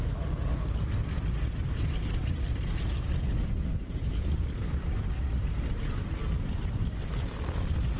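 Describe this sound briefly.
Steady low rumble of a Boeing 747-8F freighter's four GEnx-2B turbofans on final approach.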